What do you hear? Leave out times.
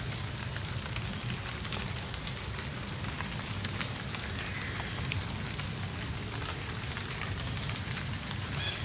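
Forest insects, crickets among them, keep up a steady high drone.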